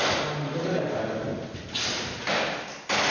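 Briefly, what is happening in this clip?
Indistinct voices in a classroom.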